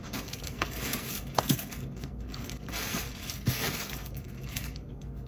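Rustling, crinkling handling noise with a few light clicks scattered through it.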